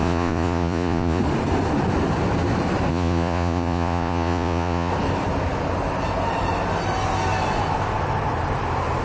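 620 Class diesel railcar set running into a station platform and slowing, its diesel engines and wheels on the rails making a steady rumble. A thin squeal, typical of the brakes coming on, sounds from about five and a half to seven and a half seconds in.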